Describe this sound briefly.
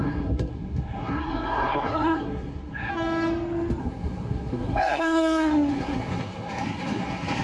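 Horn of an oncoming Indian Railways express train, sounded in three short blasts and a fourth whose pitch drops as it passes.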